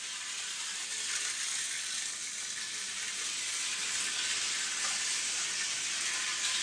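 Hornby Dublo three-rail Bo-Bo locomotive running on its metal track: a steady rattling hiss of wheels and motor, growing louder near the end as it comes close.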